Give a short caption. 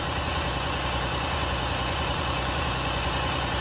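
Detroit DD15 inline-six diesel engine running steadily at a raised idle of about 1,250 rpm, held there by the engine computer during a parked DPF regeneration.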